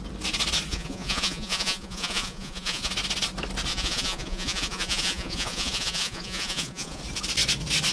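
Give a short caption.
Green abrasive scouring pad scrubbing a wet, rusty metal coffee-grinder part in bursts of quick back-and-forth strokes, with short pauses between them.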